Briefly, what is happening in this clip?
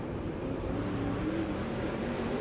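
Dirt Super Late Model V8 race engine, heard from inside the cockpit under racing load.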